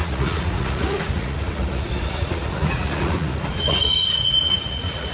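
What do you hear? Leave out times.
Freight train passing, led by BNSF GE B40-8W diesel locomotives.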